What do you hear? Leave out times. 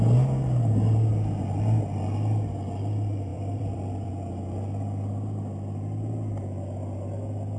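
Four-wheel-drive wagon's engine pulling it up a steep rocky track.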